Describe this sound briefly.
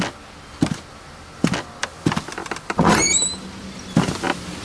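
Footsteps crossing a room, four steps.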